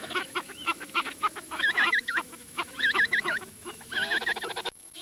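Penguins calling: many overlapping calls of rapid pulses and wavering, repeated high notes, with a brief break about four and a half seconds in.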